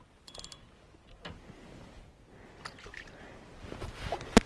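Spinning reel and rod working as a hooked king salmon is reeled in: faint scattered clicks and rattles, a quick run of clicks about half a second in, and one sharp click near the end.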